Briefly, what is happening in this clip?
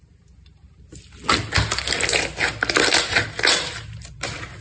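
Slime being squished and kneaded by hand.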